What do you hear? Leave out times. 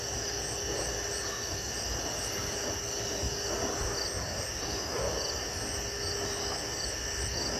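Crickets chirring steadily over a low outdoor rumble, with a few isolated sharp clicks.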